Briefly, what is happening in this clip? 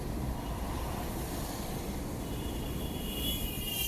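Traffic noise heard from inside a moving car: a steady low rumble of engine and tyres on the road.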